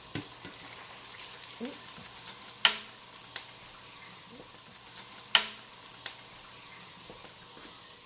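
Bacon strips beginning to fry in a stainless steel skillet: a steady high sizzling hiss. A few sharp clicks cut through it, the two loudest about two and a half and five seconds in.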